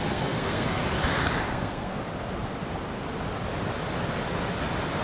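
Rushing glacial mountain creek pouring over rocks in rapids: a steady, full hiss of white water that swells briefly about a second in.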